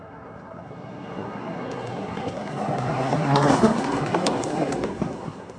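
Mercedes-Benz GLC SUV speeding past on a dirt track: engine and tyre noise swell to a peak about four seconds in, with gravel and stones clattering as it passes, then fade away.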